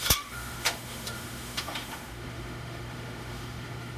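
Metal spatula clanking and scraping on a steel flat-top griddle, a handful of sharp, ringing strikes in the first two seconds, over a hiss of cooking on the griddle that drops away about two seconds in. A steady low hum runs underneath.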